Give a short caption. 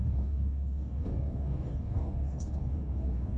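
Cabin noise of an ETR 460 Frecciabianca (ex-Pendolino) electric tilting train running at speed: a steady low rumble of wheels and track, with a few faint clicks.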